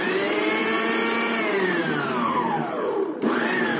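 Birla mixer grinder's universal motor switched on for a test run after rewiring: a loud whine that comes straight up to speed, then sinks in pitch over a couple of seconds. A click about three and a half seconds in, and the whine surges up again and starts winding down.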